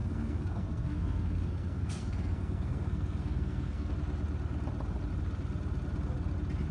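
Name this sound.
boat engine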